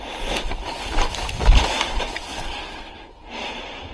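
Close-up breathing and rustling of a person moving through long grass, with a low bump about one and a half seconds in.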